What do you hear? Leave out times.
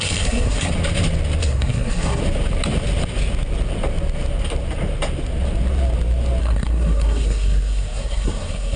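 Toyota Yaris rallycross car's engine heard from inside the cabin, revving up and dropping back again and again as it is driven hard on dirt, with gravel and stones clattering against the car.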